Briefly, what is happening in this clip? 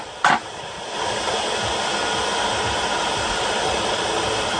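Forging hammer striking steel on an anvil: a few single knocks.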